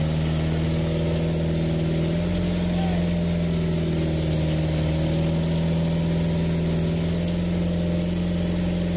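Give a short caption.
Fishing boat engine running steadily, a constant hum whose pitch steps up and down a little now and then.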